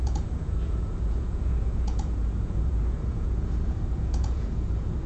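Sharp computer clicks in quick pairs, three times about two seconds apart, over a steady low hum.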